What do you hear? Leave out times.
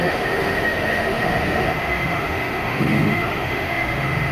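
Handheld electric car polisher running steadily with a foam pad on a painted door panel: an even motor whine over a low hum.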